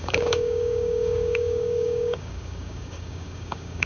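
Telephone ringback tone heard through a phone's speaker while an outgoing call rings: one steady ring about two seconds long, starting after a few light clicks. This is the sound of the call ringing, not yet answered.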